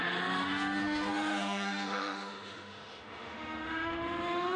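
Yamaha R1 superbikes' crossplane inline-four engines at racing revs on track: one bike passes with a high, slightly rising note that fades away about three seconds in, then a second bike's engine rises in pitch and level as it approaches.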